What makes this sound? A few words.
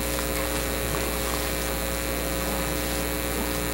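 mains hum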